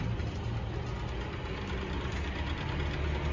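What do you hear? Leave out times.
Scania K230UB bus's rear-mounted five-cylinder diesel engine and ZF Ecomat automatic gearbox, heard from inside the cabin while driving. The engine note swells and eases several times as the bus accelerates and backs off.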